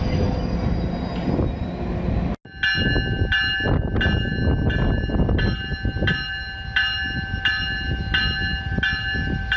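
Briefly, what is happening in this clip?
MBTA commuter train rolling along the platform, with wind buffeting the microphone and brief wheel squeal.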